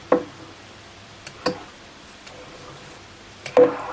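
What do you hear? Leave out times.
Bath bombs dropped one at a time into a glass tank of water, each landing with a sharp plop.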